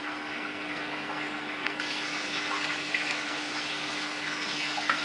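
Water in a large aquarium trickling and splashing steadily with small drips, over a steady low hum.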